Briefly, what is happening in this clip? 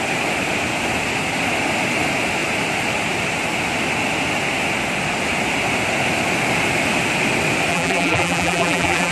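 Fast, muddy river water rushing through rapids in a rocky channel: a steady rushing noise.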